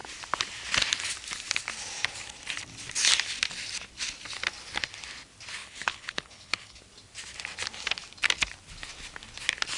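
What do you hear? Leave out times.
Stiff old paper pages of a 1709 book crackling and rustling as white-gloved hands hold, flex and turn them, with irregular sharp crackles all through.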